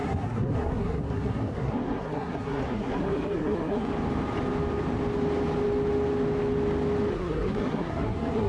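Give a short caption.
Tour boat's engine running steadily, heard from the open stern.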